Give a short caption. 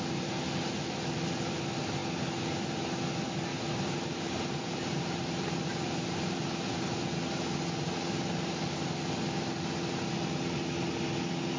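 Piper Warrior's four-cylinder Lycoming engine and propeller droning steadily in flight, heard inside the cabin with rushing air noise, the pitch and level unchanging.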